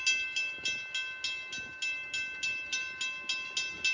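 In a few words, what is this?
train horn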